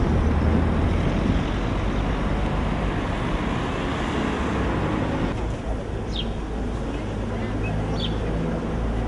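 Outdoor street-market ambience: a steady low traffic rumble under background voices. From about five and a half seconds in, a few short, high, falling chirps sound at intervals.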